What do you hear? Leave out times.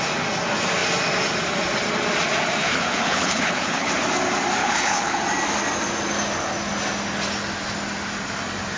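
Jet airliner engines running, a steady loud rush with a low hum and slowly gliding whine.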